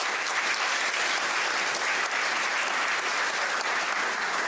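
Audience applauding: many people clapping steadily, dying away about a second after the end.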